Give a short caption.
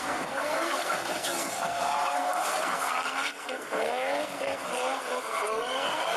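Drift car sliding through a course: its engine revs up again and again in rising pulls while the rear tyres squeal and skid.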